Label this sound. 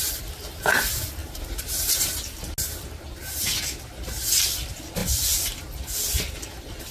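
broom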